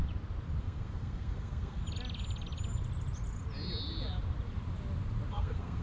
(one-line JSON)
{"title": "mettmann, friedhof lindenheide", "date": "2008-06-16 17:08:00", "description": "friedhof, nachmittags, vogelstimmen, leichter wind, gespräche von grabbesuchern, im hintergrund strassenverkehr\nA graveyard in the early afternoon, birds, a mellow wind, conversation of passing bye, surviving dependants. In the distance the sound of traffic\nproject:resonanzen - neanderland - soundmap nrw\nproject: social ambiences/ listen to the people - in & outdoor nearfield recordings", "latitude": "51.26", "longitude": "7.00", "altitude": "164", "timezone": "Europe/Berlin"}